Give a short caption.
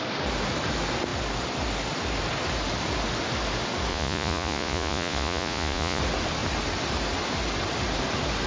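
Muddy floodwater rushing across a road in a steady, even rush of water.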